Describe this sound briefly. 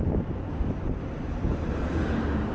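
Hero Hunk motorcycle's 150 cc single-cylinder engine running steadily under way, with road rumble.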